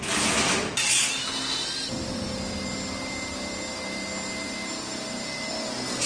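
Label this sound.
electric motor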